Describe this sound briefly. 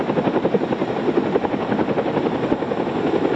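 Chinook tandem-rotor helicopter flying overhead, its rotor blades beating in a steady, rapid chop.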